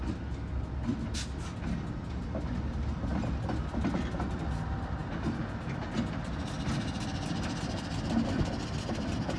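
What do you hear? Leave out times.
Pacific National NR and AN class diesel-electric locomotives passing light engine as they run around their train: a heavy diesel rumble that grows louder as they draw near.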